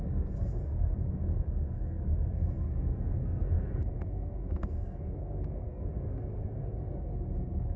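Steady low rumble of a car driving, heard from inside the cabin. It cuts off abruptly near the end, leaving a much quieter background.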